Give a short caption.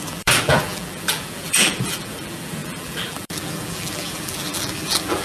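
Kitchen handling sounds: a few knocks and clatters.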